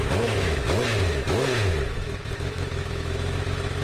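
2017 Honda CBR1000RR's inline-four engine, revved with a series of quick throttle blips over the first two seconds, then settling to a steady idle, heard through its exhaust before the SC-Project swap.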